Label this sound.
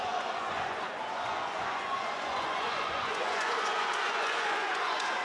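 boxing ring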